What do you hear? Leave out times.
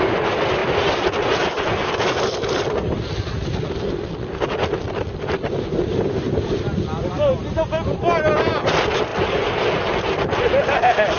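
Strong wind buffeting the microphone: a steady rush of noise rising and falling with the gusts.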